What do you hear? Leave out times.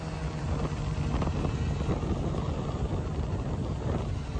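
Mondial Wing 50i's 50 cc fuel-injected scooter engine holding a steady drone at a cruise of about 50–55 km/h on the flat.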